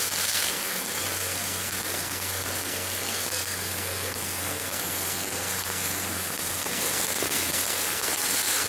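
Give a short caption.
Rare beef cutlet slices sizzling on a hot black stone grill plate.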